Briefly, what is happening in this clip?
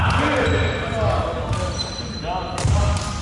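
Indoor volleyball play in a large, echoing sports hall: repeated sharp thuds of the ball being hit and bouncing, brief squeaks of court shoes on the wooden floor, and players shouting calls in two bursts.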